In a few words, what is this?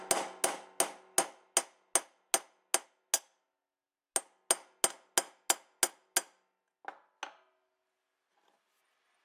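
hammer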